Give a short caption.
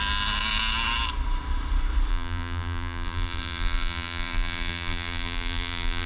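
Dirt bike engine running under way, its pitch rising and falling as the throttle opens and closes through the gears, with heavy wind rumble on the microphone.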